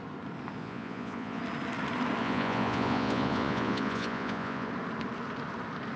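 A vehicle passing near the microphone: a rush of noise that swells to its loudest about two and a half seconds in and then fades.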